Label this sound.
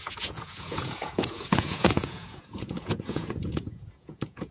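paper rustling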